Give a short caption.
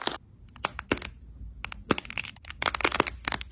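Hands pressing and kneading slime, making a dense stream of small crackling pops and clicks, with crinkling plastic film around the slime in the later part.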